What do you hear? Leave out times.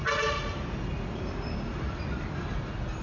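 Steady low rumble of road traffic.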